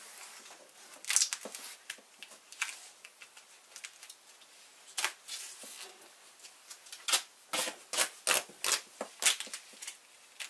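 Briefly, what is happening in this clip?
Tape being worked around a window air conditioner: irregular clicks, taps and rustles as strips are handled and pressed onto the wood and cardboard.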